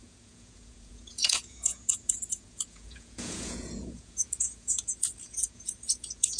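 Small plastic bottles and caps being handled: scattered sharp clicks and taps, with a short rustle about three and a half seconds in.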